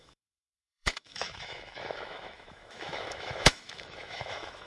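Two shotgun blasts from a Mossberg 930 semi-automatic 12-gauge, about two and a half seconds apart, the second louder. A steady noise haze runs between them.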